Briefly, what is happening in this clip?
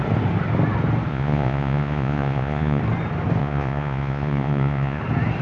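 Engines of motorcycles and other vehicles in dense, slow-moving traffic, running steadily, with crowd voices mixed in.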